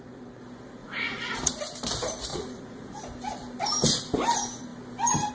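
Husky/beagle puppy giving a string of short yips and whimpers in play, mixed with knocks and scuffles of paws on a hardwood floor, starting about a second in.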